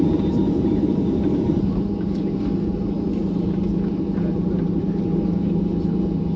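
Steady jet engine hum inside a Boeing 737 airliner's cabin as it taxis, with a low drone and a fainter higher tone held level throughout.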